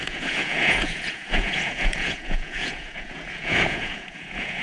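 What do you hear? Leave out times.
Wind gusting over the camera microphone on open lake ice, a steady hiss with uneven low buffeting, and scattered light ticks.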